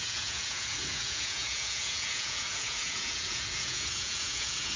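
Garden hose nozzle spraying a stream of water onto an air conditioner's condensing coil, a steady hiss as the water washes caked dirt off the fins.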